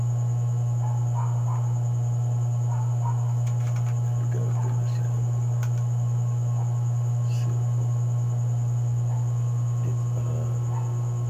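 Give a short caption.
A steady low electrical hum, with a faint thin high whine above it and a few soft clicks as a small plastic drone is turned over in the hands.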